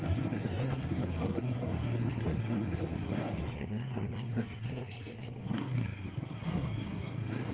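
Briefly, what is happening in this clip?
A road vehicle running steadily while travelling, with road and wind noise.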